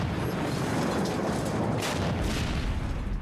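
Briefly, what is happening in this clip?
Artillery shell blasts.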